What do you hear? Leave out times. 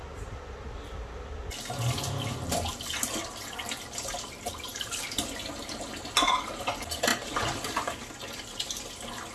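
Kitchen tap running into a sink while a cup and dishes are washed by hand, with the water rushing steadily. Sharp clinks of crockery sound now and then.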